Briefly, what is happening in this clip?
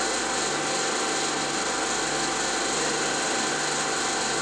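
Film projector running: a steady mechanical whir with an even, repeating low pulse underneath.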